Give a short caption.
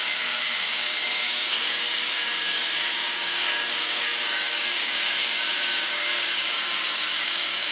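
Angle grinder cutting through 16-gauge hot-rolled steel sheet: a steady high whine over a harsh grinding hiss.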